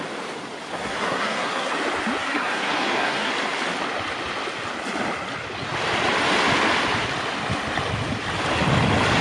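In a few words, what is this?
sea waves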